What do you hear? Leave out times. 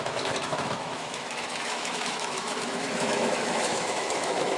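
Lionel O-gauge Alco diesel locomotives running on the layout track: electric motors whirring and wheels clattering over the rail joints.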